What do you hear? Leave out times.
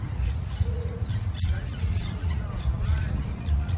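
Birds chirping in short gliding calls over a steady low rumble.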